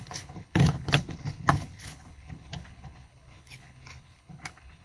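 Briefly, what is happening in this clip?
Screwdriver backing out the sun visor mounting screws in a 2003 Chevrolet Silverado's headliner.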